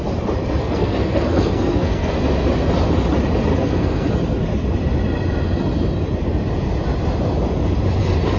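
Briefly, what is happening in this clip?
Freight cars of a passing Norfolk Southern train, boxcars and covered hoppers, rolling by close at hand: a loud, steady noise of steel wheels on rail that keeps up throughout.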